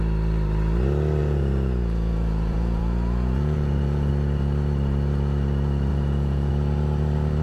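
2020 Yamaha R6's inline-four engine, fitted with a LeoVince exhaust, pulling the bike at low speed: the revs rise and fall briefly about a second in, climb again after about three and a half seconds and hold steady, then drop suddenly near the end.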